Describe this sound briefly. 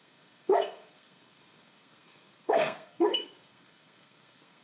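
A dog barking in its sleep while dreaming: four short barks, the last two close together.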